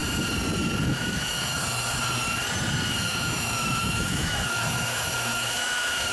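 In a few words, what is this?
rotary buffer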